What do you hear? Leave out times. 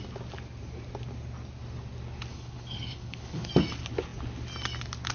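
Clear plastic wrapping being peeled and crinkled off the contents of a cardboard box, with handling rustles and clicks.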